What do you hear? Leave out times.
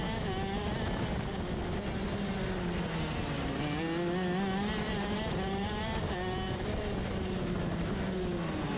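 Shifter kart engine at racing speed, heard on board, its pitch climbing and dropping over and over as it accelerates, shifts and slows through the corners.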